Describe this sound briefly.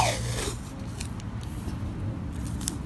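Close-up handling of a mini 3-ring binder journal: scattered sharp clicks and taps from its clear plastic cover, snap button and rings, and paper rustling as grid sheets are taken out.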